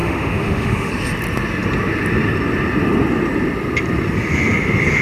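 Steady low rumble of jet airliner engines.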